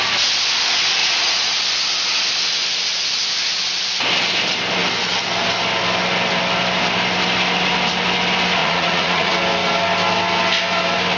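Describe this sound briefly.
Sawmill belt-driven by a Keck-Gonnerman steam traction engine, sawing a timber on the moving carriage.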